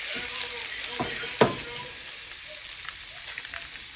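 Shrimp sizzling in a frying pan, a steady hiss, with a few sharp clicks in the first two seconds as a slotted spatula knocks against the pan.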